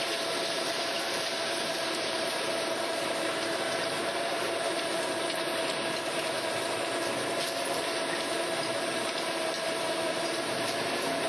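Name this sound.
drilling machine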